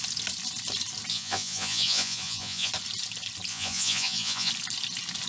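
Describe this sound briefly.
Potato chunks and sliced carrots frying in hot oil in a non-stick pan.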